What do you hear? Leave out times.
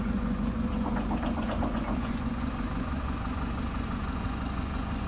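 A diesel engine idling steadily.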